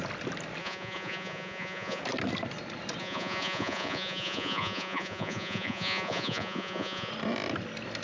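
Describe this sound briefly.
Oars being worked in a small rowboat.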